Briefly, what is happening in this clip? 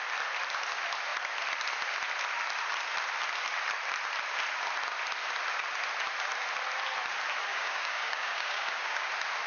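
Large stadium crowd applauding steadily, dense clapping from many hands.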